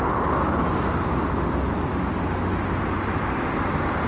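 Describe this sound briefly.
Tatra T3 tram pulling into a stop alongside another tram.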